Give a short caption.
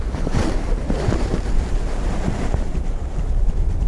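Wind buffeting the microphone.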